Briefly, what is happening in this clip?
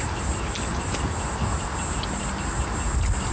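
Insects chirring steadily in a high, even pulse in the background.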